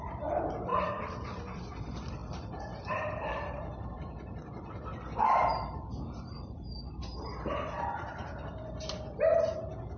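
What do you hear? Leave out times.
Shelter dogs barking in kennels.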